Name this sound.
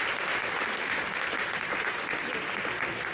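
applause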